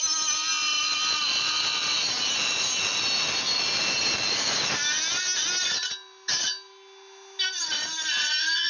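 Parkside PMBSA 20-Li A1 cordless rotary multi-grinder with a small cut-off disc, cutting through a metal profile: a motor whine under a harsh grinding noise for about five seconds. It breaks off around six seconds in, gives a brief burst, then grinds again for about two seconds and stops near the end as the cut is finished.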